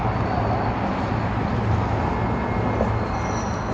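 Steady road-traffic rumble from an elevated freeway, heavy in the low end.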